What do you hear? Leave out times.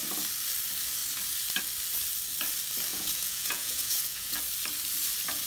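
Onion, tomato, lentils, dried red chillies and curry leaves frying in oil in a nonstick pan while being stirred: a steady sizzle with frequent light scrapes and clicks.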